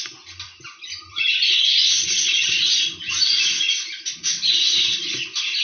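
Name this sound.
budgerigar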